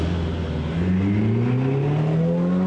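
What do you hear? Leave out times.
Sports car engines.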